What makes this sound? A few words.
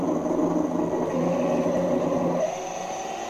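DC motor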